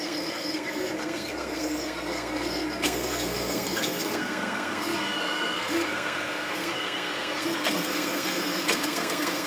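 A 3D printer's LDO stepper motors whine in quick rising and falling tones as the print head darts around at high speed and 35,000 mm/s² acceleration, over a steady hum.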